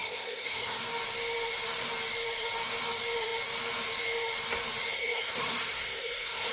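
Drill-driven rotary ski brush spinning against a waxed ski base, a steady motor whine with the hiss of bristles sweeping the base. The brush is making repeated passes over freshly applied FastStik shop-block wax.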